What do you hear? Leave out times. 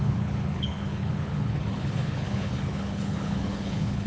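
Road traffic on a city street.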